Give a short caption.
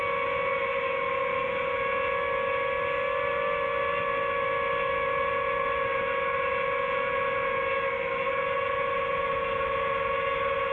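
Multirotor drone hovering, its propellers giving a steady whine of several close pitches that waver slightly.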